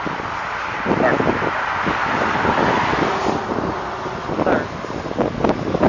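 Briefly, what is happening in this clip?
Semi truck's diesel engine running as the truck moves through the lot, with steady traffic noise underneath.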